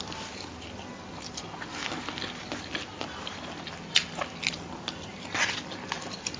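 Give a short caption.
A person biting and chewing close to the microphone, with scattered sharp clicks and short crunches from hard, thinly sliced cassava chips eaten with nasi uduk.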